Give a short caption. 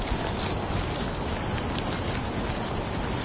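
Chorus of night insects singing in the grass: a steady, unbroken high-pitched buzz, with a thinner steady whine underneath.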